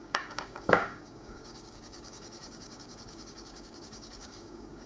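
Two sharp knocks of a tool set down on a wooden board in the first second, then faint, even rubbing as a small soldered brass spoon lure is worked by hand with a pad.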